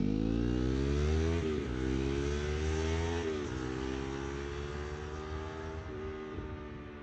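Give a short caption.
Yamaha YZF-R3 parallel-twin engine through an Akrapovic GP slip-on exhaust, accelerating hard from a standstill.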